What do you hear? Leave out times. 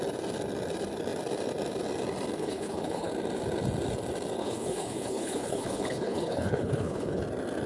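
A steady machine drone with several faint high whining tones, and a few low thuds here and there.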